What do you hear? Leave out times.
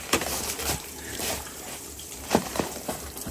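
Irregular crunching footsteps on snow and frozen, gravelly ground, a few sharp crunches spaced unevenly over a faint steady hiss.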